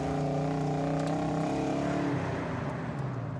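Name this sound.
car engine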